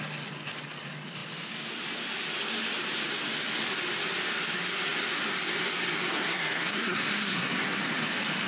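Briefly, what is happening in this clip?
Battery-powered Plarail toy trains whirring and rattling along plastic track, the small motors and wheels making a steady buzzing clatter that grows louder and fades several times as trains pass close by.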